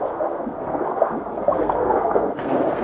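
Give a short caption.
Sea water sloshing and gurgling.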